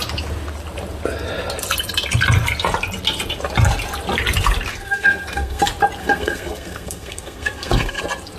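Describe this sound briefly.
Stewed lamb, potatoes and their juices sliding and plopping wetly out of a tilted pot onto a ceramic platter, with scattered knocks and clinks of the pot and serving spoon.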